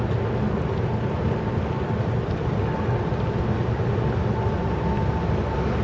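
Steady rumble and hiss of travel noise from moving along a city street, with a low hum and a faint, thin, steady tone above it.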